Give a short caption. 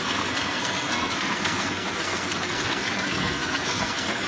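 JDZ-120P automatic bottle cartoning machine running continuously, a steady dense mechanical noise.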